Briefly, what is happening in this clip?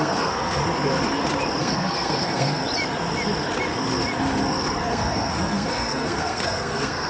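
Insects singing outdoors: a steady, unbroken high-pitched drone.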